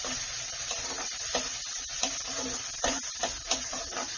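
Tomato, ginger and green-chilli masala sizzling in hot oil in a steel kadhai while it is stirred, with scrapes and taps against the pan scattered through the steady sizzle. The masala is being fried until the oil separates.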